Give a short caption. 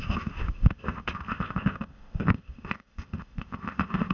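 FC500 center-console boat running at speed, its motor rumbling under wind buffeting the microphone.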